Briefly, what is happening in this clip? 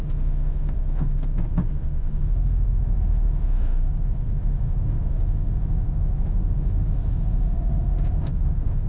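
Suzuki Mehran's small three-cylinder petrol engine running as the car drives in slow city traffic, heard from inside the cabin; a steady low drone whose note shifts a few times as it speeds up and slows.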